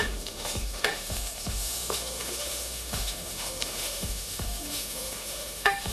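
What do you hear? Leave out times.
Shallots and tomato sizzling in hot oil as they are stirred in the pot, with a steady hiss.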